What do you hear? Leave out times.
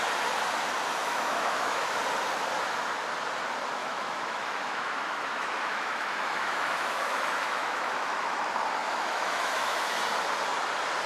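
Road traffic.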